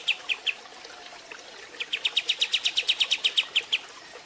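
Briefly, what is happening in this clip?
Olive-winged bulbul (kapas tembak) singing.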